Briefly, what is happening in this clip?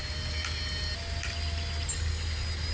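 A low steady hum with four faint, sharp clicks scattered through it.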